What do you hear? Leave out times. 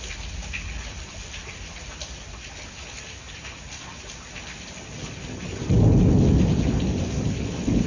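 Steady rain falling throughout.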